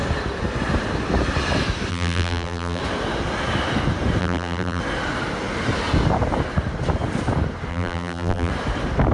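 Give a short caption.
Train passing close by: a steady heavy rumble of wheels on the rails, with many irregular knocks and clatters as the wheels run over the track.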